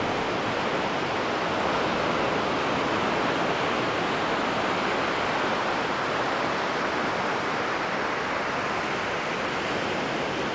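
Ocean surf breaking along a sandy beach, a steady even roar of waves.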